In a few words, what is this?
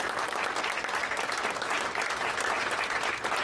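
applause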